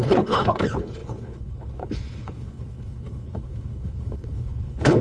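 The sticking door of an old convertible car rattling and clicking as its latch is worked open, with a few small knocks, then the door shutting with one loud thunk near the end.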